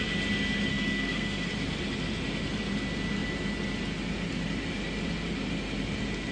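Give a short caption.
Model train of two NR class diesel locomotives and passenger carriages running along the layout track.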